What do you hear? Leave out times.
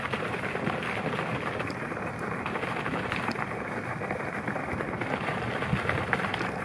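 Steady outdoor background noise with dense, faint crackling and no distinct event.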